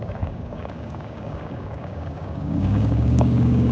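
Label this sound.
pickup truck engine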